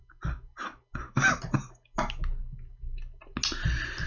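A few irregularly spaced computer mouse clicks, the sharpest about three and a half seconds in.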